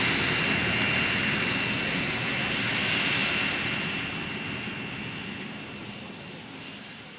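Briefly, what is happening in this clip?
Twin PBS TP100 turboprop engines of an EM-11C Orka running, a steady high turbine whine over propeller noise, fading out gradually.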